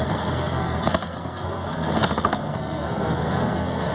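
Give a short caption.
Volvo B7TL bus's 7.3-litre diesel engine running, its note rising and falling, with a few sharp knocks.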